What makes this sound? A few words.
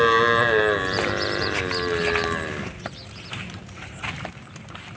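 goat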